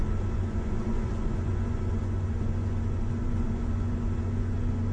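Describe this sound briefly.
Double-decker bus driving along a road, heard from the upper deck inside.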